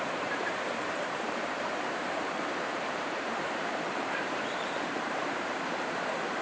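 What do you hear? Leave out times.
Steady rushing of a creek running over rocks, with a few faint short chirps.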